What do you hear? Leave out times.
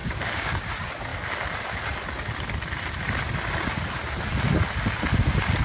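Wind buffeting the microphone of a skier filming on the move, with the hiss of skis scraping across groomed snow through the turns.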